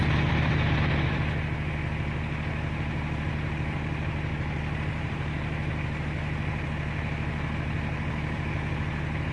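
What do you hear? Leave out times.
Vehicle engine idling with a steady low hum.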